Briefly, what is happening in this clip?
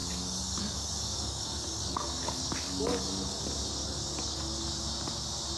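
A steady high buzz from a chorus of insects.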